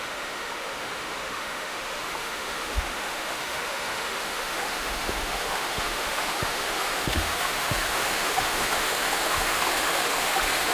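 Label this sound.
stream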